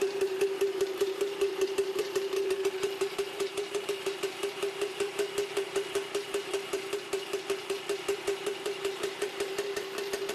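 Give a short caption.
Air-cooled single-cylinder engine of a two-wheel walking tractor running steadily at idle on a stand, with an even, rapid exhaust beat and a steady droning tone.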